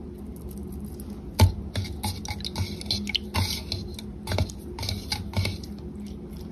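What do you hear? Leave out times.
Wet squishing and small crackling clicks of a borax-and-glitter-glue ball being squeezed and rolled between the hands, pressing trapped air out of it.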